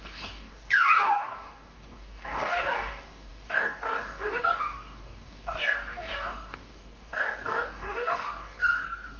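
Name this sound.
cat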